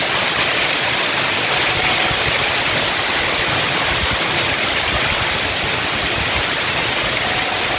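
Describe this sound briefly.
Heavy rain pouring steadily onto a paved street and trees, a dense even hiss.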